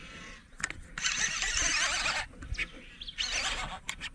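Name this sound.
fishing reel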